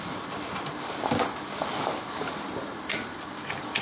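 A few faint, scattered light clicks and taps from the strut top mount and its nut being fitted by hand onto the damper rod of a coil-spring suspension strut.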